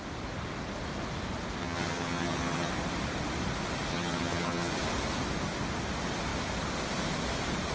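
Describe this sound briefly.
Sea surf breaking over offshore reefs and washing against the rocks and a harbour breakwater.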